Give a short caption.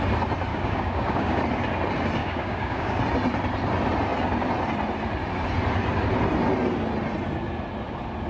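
Passenger coaches of a diesel-hauled Indian Railways express rushing past at speed with wheel and rail clatter, easing off as the train draws away.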